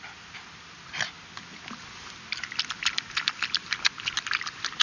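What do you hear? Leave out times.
A Jack Russell terrier lapping water from a man's cupped hand: three spells of quick clicking licks with pauses between.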